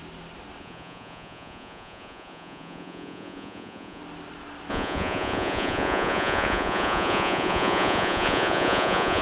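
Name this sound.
aircraft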